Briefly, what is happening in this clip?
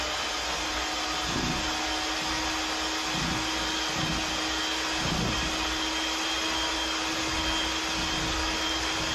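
Electric hand mixer switching on and running steadily, its beaters working butter into flour and dry ingredients until the mix goes sandy, with irregular knocks of the beaters against the stainless steel bowl.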